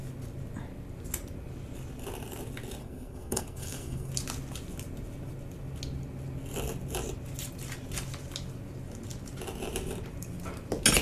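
Scissors snipping through small plastic bags of diamond-painting drills, with rustling of the plastic as they are handled, in irregular snips and crinkles with a busier cluster near the end.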